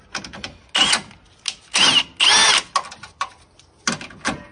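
Cordless drill spinning a socket in several short trigger bursts, its motor whine rising and falling, backing out bracket bolts. The longest burst comes near the end.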